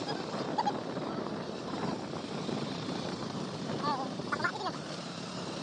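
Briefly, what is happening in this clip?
Motorcycle engine running while riding, with wind rushing over the microphone and brief voices now and then.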